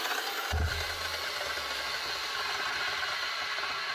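Black & Decker HD1000 circular saw's motor running steadily with a rattle, with one heavy thump about half a second in.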